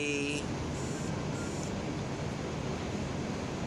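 Steady low rumble of double-decker bus diesel engines idling at the stands of an enclosed bus terminus.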